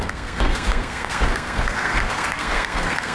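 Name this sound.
crowd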